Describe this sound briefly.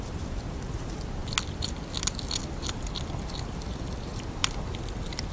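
European hedgehogs crunching dry pellet food from feeding bowls: irregular sharp crunches and clicks that come in busier runs a few times, over a steady low background hiss.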